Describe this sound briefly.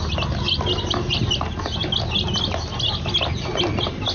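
A group of baby chicks peeping continuously in short, high cheeps, with many small clicks of their beaks pecking feed against a plastic tub.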